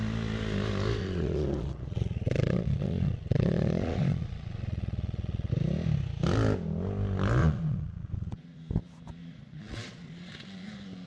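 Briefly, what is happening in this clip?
Enduro dirt bike engine running and revving in bursts as it is ridden over rough bush ground.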